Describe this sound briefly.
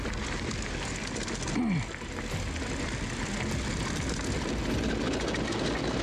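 Bicycle rattling and clattering over a rough trail, with a steady rushing noise and many small clicks and knocks.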